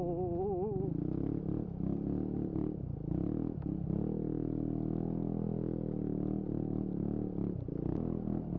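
TVS Ntorq 125 scooter's single-cylinder engine running steadily while riding over a rough, rocky gravel track, with frequent knocks and rattles as the scooter jolts over the stones.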